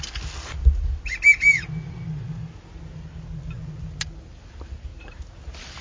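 American wigeon whistle: three short whistled notes, each rising and falling, about one and a half seconds in. Just before them comes a low thump, the loudest sound, with some brushing rustle at the start and again near the end.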